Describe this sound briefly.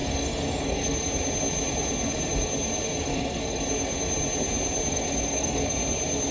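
Electric potter's wheel running at a steady speed, a quiet hum with a high thin whine.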